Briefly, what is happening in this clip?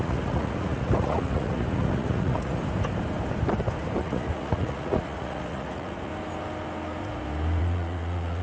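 Jeep engine running as it crawls over rough ground, with wind buffeting the microphone and scattered knocks.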